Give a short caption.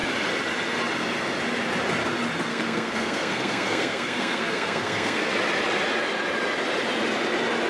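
Fast, heavy container train passing close by on an electrified main line.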